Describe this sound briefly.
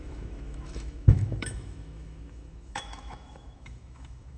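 Metal tools and parts clinking and knocking while a Stihl FS 220 brushcutter's flywheel is worked off with a puller.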